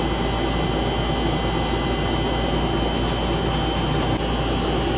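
Steady electrical hum with hiss, carrying a few thin steady tones, with a few faint ticks about three to four seconds in.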